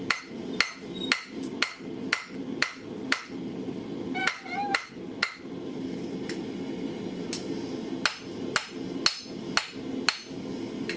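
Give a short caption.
Hand hammer striking hot steel on the horn of an anvil, shaping the ring of a hand-forged bottle opener.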